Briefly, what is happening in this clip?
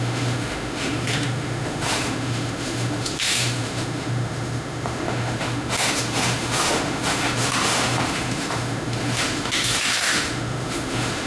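Crisp lettuce leaves rustling and crackling as they are handled and laid on a plate, in several short bursts over a faint, steady low hum.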